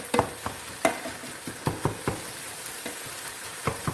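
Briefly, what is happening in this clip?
Browning lean ground beef with onions and peppers sizzling in a large nonstick pan, stirred and broken up with a utensil that scrapes and taps against the pan many times in an irregular rhythm over a steady frying hiss.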